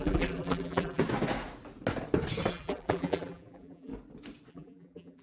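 Plastic Mini Brands capsule balls being tipped out and clattering against each other and the table: a dense rattle of knocks that thins into scattered taps as they roll to a stop, with one sharper knock near the end.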